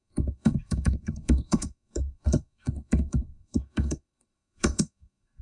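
Typing on a computer keyboard: a run of quick keystrokes, about five a second, for roughly four seconds, then a pause and a couple more key presses near the end.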